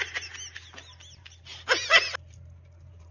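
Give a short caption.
Chickens clucking.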